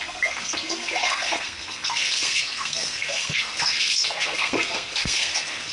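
Coconut-milk broth simmering in a wok over a wood-fired stove: a low watery bubbling hiss, with a few scattered small clicks and knocks.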